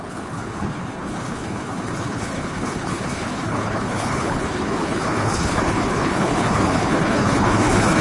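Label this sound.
background noise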